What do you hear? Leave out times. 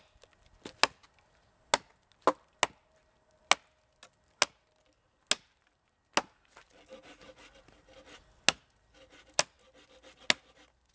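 A hatchet chopping into a dead, dry branch.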